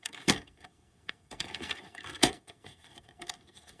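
Plastic VHS cassette being handled: scattered clicks and rattles as it is turned over and its hinged tape door is opened, with two sharper clicks, one about half a second in and a louder one just past the middle.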